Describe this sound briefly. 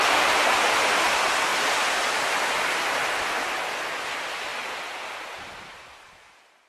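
Small waves washing onto a sandy beach.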